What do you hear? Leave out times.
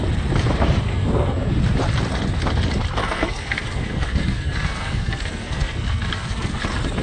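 Downhill mountain bike rolling fast over a dirt trail: steady tyre rumble with wind buffeting the camera microphone, and frequent short knocks and rattles as the bike hits bumps and roots.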